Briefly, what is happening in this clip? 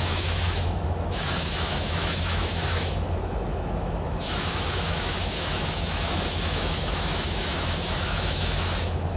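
Compressed-air paint spray gun hissing in long passes while the trigger is held, with short breaks where it is let off.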